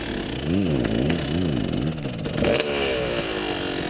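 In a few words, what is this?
dirt bike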